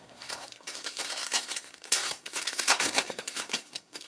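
A trading-card pack's wrapper being torn open and crinkled: a dense run of crackling that stops shortly before the end.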